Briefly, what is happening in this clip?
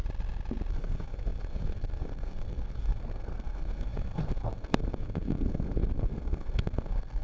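Steady low rumble of water moving against a submerged camera's waterproof housing, with many scattered sharp clicks and crackles.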